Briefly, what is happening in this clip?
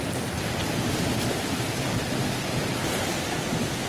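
Sea surf washing and breaking against a rocky shore: a steady, even wash of waves with slow swells in loudness, and some wind.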